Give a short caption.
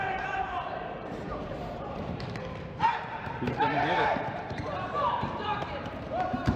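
Dodgeballs bouncing and smacking on a gym court under players' voices calling out, as a dodgeball game gets under way.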